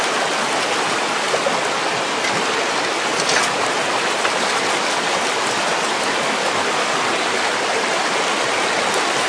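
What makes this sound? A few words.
stream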